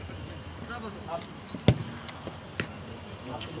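A football kicked hard once with a sharp thud about two seconds in, followed by a fainter knock, with faint players' voices in the background.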